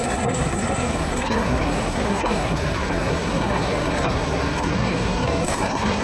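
TIG welding arc running with a steady hiss as the tungsten torch is carried along a metal plate, melting the surface without filler.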